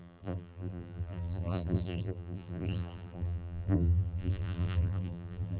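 Water sloshing and splashing around an outrigger canoe's hull as a paddler climbs out over the side into shallow water, with wind rumbling on the microphone. A few short high chirps come between about one and a half and three seconds in.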